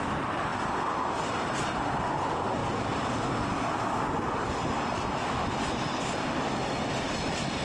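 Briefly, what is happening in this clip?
A long rake of loaded aggregate box wagons rolling past on a tight curve: a steady, loud rumble of wheels on rail, with high squealing tones from the wheels on the curve.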